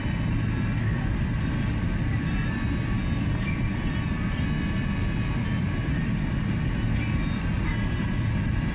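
Steady jet airliner cabin noise: engines and airflow heard from inside the cabin, a low, even din with faint steady high tones over it.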